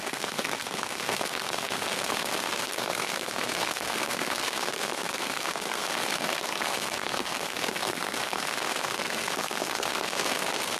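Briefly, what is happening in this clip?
Heavy rain falling on open water, a steady dense hiss.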